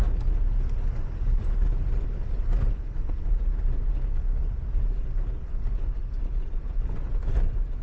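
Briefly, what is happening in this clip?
Car cabin noise while driving slowly over a broken-up road: a steady low rumble of engine and tyres, with occasional sharp knocks and rattles from bumps.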